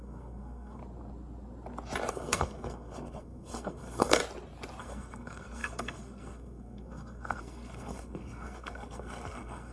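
Hands handling a canvas pencil case: fabric rustling and scraping, with a flurry of louder crackly scrapes about one and a half to four seconds in and lighter handling after.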